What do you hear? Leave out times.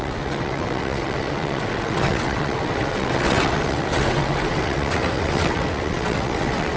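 Cabin noise of a moving city bus on a wet street: steady engine and tyre noise, with scattered clicks and knocks from the body.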